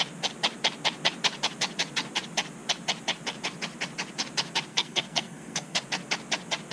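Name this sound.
felting needle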